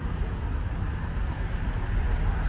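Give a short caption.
Road traffic going by.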